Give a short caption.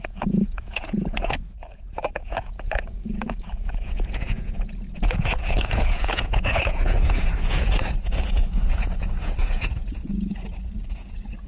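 Muffled water noise picked up by a camera held underwater while snorkelling: a steady low rumble.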